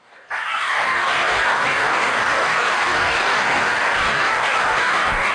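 Audience applauding. The clapping starts suddenly about half a second in, holds steady and dense, and stops just before the end.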